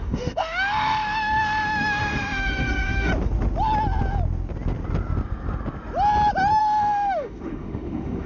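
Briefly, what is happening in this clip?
Roller coaster riders screaming in a series of long held yells, over a steady low roar of wind rushing across the microphone as the train runs the track.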